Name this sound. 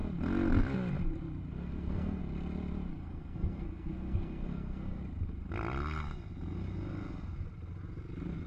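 dirt bike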